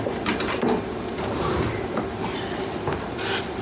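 Light clicks of kitchen tongs handling cookware on a gas stove, with one sharp knock about a second in, over a faint steady hum and a brief soft hiss near the end.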